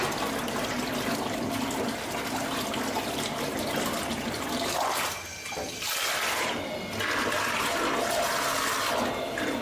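Small electric underwater thruster churning water in a stainless steel kitchen sink: a steady rush of water that dips briefly about four and a half seconds in, then returns louder for the last few seconds.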